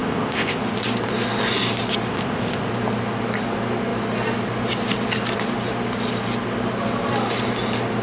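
Trading cards being handled and slid one behind another: soft scattered clicks and brief rustles of card stock, with a sharper click near the end, over a steady low hum.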